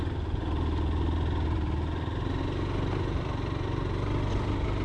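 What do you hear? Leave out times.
Motorcycle engine running as the bike is ridden along.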